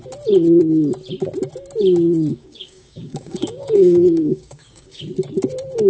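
Domestic pigeon cooing close by: a string of loud, low coos, each rising then falling, about every two seconds, with softer coos in between.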